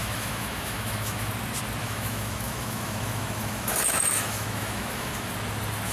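Wire shopping cart rolling across a store floor, with a steady low hum underneath and a brief rattle about four seconds in.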